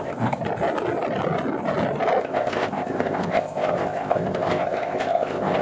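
LHB passenger coach running along the track: a steady wheel-on-rail running noise with many small clicks and knocks.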